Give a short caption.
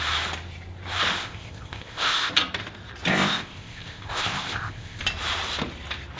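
Rubber garage-door bottom seal being pulled sideways out of the door's bottom retainer channel.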